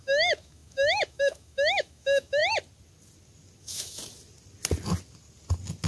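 Gold-prospecting metal detector giving six quick target tones, some rising and falling in pitch and some level, as the coil passes over buried metal. About three and a half seconds in, a pick scrapes and then strikes the ground several times with dull thuds as the target is dug.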